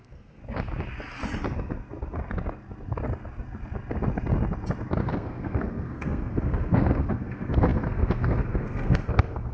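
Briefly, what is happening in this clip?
Wind buffeting a microphone on a moving motorcycle, a dense irregular crackling and thumping, with the engine running steadily underneath.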